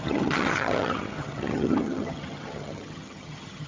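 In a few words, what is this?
shotgun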